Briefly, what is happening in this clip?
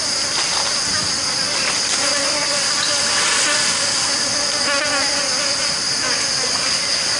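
Steady high-pitched chorus of insects. It is broken by a few sharp clicks and knocks.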